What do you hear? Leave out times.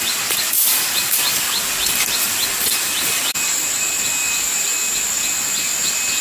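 A hoe chopping into wet soil and weeds.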